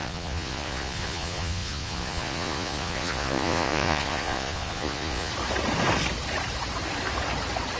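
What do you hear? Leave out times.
Mother and calf Asian elephants splashing and wading through a muddy pond, the water sloshing and churning around them.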